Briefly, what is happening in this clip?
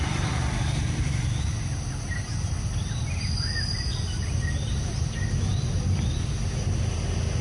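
Outdoor ambience: a steady high insect drone with many short bird chirps scattered through, over a constant low rumble.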